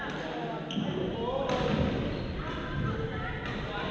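Badminton rackets hitting a shuttlecock in a rally: a few sharp hits about one to two seconds apart, echoing in a large gym hall, over background voices from the courts.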